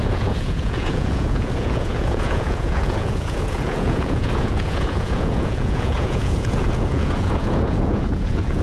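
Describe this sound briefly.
Wind rushing over the microphone of a body-worn camera on a skier moving downhill, with the steady hiss and scrape of skis sliding over packed, groomed snow underneath.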